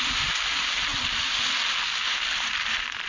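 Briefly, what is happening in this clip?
Steady rushing noise of a bicycle coasting down a snowy forest track, with wind and tyres on snow.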